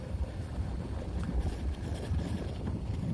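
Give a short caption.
Wind buffeting the microphone of a camera on the move, a steady gusty low rumble, with faint steady tones faintly audible beneath it.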